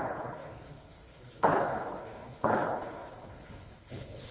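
Sharp knocks of a hard cricket ball being played in the indoor nets: one at the start, another about one and a half seconds in and a third a second later, each ringing on for about a second in the big hall, with a fainter knock near the end.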